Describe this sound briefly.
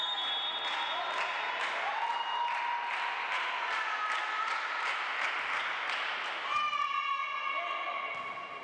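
Indoor volleyball match.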